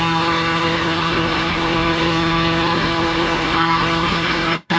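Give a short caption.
Hot air balloon inflator fan running steadily while it blows cold air into the envelope, a constant drone with fixed pitch.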